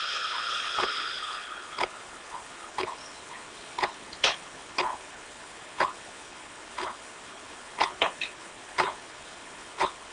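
A clock ticking faintly, about one tick a second, after a faint high tone that fades out about one and a half seconds in.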